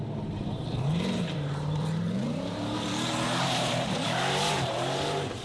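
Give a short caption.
Formula offroad buggy's engine revving hard under full throttle, pitch rising and falling in repeated quick surges as the buggy scrabbles up a steep dirt hillside.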